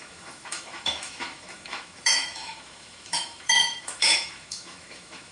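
A metal spoon clinking and scraping against a ceramic plate while eating: a series of sharp, ringing clinks, the loudest near the middle.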